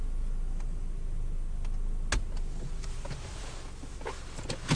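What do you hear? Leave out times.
A car engine running at low speed, heard from inside the cabin as a steady low hum while the car creeps into a parking space. Several sharp clicks and knocks come through it.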